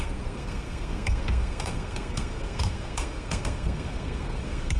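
Ratcheting torque wrench clicking as the tappet block bolts are tightened to 70 inch-pounds: about a dozen sharp, irregularly spaced clicks.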